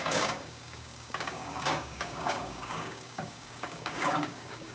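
Ground meat and diced onions sizzling as they brown in a frying pan, stirred with a wooden spatula that scrapes and knocks against the pan several times, the loudest stroke about two seconds in.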